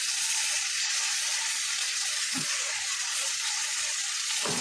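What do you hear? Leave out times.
Tofu, shrimp and chilli frying in a shallow sauce in a non-stick wok: a steady sizzling hiss.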